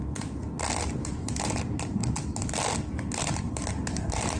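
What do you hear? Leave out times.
Plastic 3x3 Rubik's cube being turned quickly by hand.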